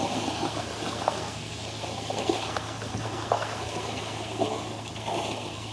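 Running water trickling steadily, with small irregular clicks and a steady low hum underneath.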